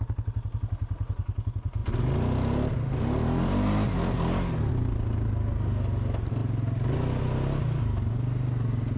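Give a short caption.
Polaris Sportsman 570's 567cc single-cylinder four-stroke engine putting along at low revs with a rapid, even pulse.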